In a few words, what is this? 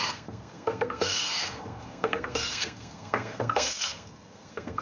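hand plane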